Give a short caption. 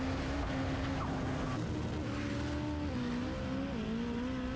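Turbocharged Nissan SR20DET four-cylinder in a drag car running hard down the strip, its revs climbing and dropping with each gear change.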